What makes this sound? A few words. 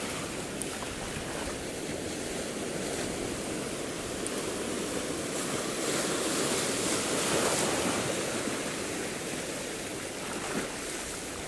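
ocean waves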